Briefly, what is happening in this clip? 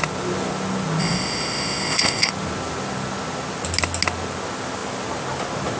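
Computer mouse button clicking.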